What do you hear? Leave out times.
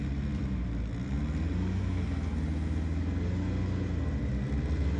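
Drag race car engine held at high revs at the starting line, its pitch wavering up and down.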